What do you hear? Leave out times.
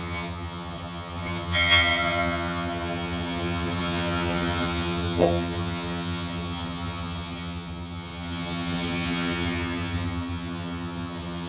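Traffic passing on a rain-wet highway, with steady tyre hiss and engine noise from coaches and trucks.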